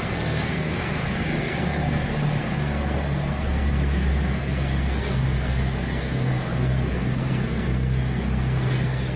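CrossCountry Voyager diesel-electric multiple units, a Class 221 coupled to a Class 220, pulling out with their underfloor diesel engines running under power. The steady low hum grows louder about three seconds in.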